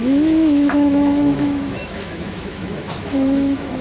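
A woman humming a tune to herself. One long note glides up and holds for about a second and a half, then after a pause a shorter note comes near the end.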